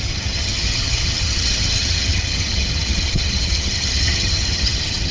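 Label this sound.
frying pan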